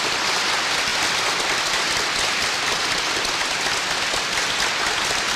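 Large audience applauding, a dense, steady clapping of many hands.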